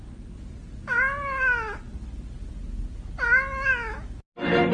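Domestic cat meowing twice, each meow just under a second long, rising then falling in pitch. The meows are drawn out so that they come across like "momma".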